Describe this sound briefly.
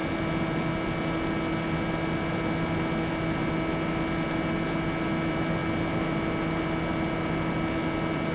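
Electric motor and propeller of an FPV model aircraft, heard through its onboard camera, running with a steady whine over wind rush.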